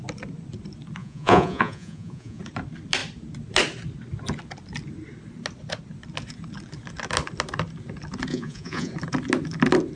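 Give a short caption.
Screwdriver driving the bottom-cover screws of a Lenovo ThinkPad T450 laptop: light, scattered clicks and ticks of the bit and screws in the plastic case.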